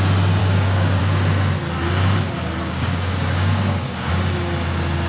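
Wheel loader's diesel engine running close by, a steady low drone that dips and rises again a couple of times. A faint thin whine joins about four and a half seconds in.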